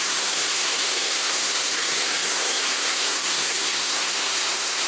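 Steady, even rush of a jungle waterfall and its stream, with no other sound standing out.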